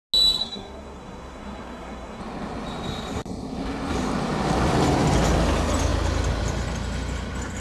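A small van driving past on a road: engine and tyre noise that builds to its loudest about halfway through, then fades away.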